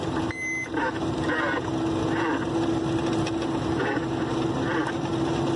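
Truck's diesel engine running steadily with a constant hum, heard from inside the cab while driving.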